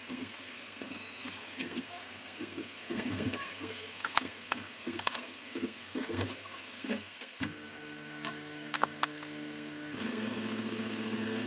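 Prusa i3 FDM 3D printer printing: its stepper motors give short, changing tones and ticks as the print head makes small moves. About seven seconds in they settle into steady humming tones, which grow louder about ten seconds in.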